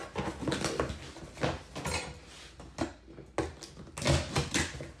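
Butter knife cutting and prying through tough packing tape on a cardboard box: a string of short scrapes, taps and tape tearing, with a couple of louder sharp ones about four and a half seconds in.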